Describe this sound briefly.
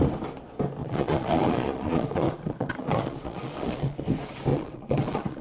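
A long cardboard shipping box being handled and opened on a wooden tabletop: irregular knocks and thumps as it is tipped up and set down, with scraping and rustling of cardboard in between.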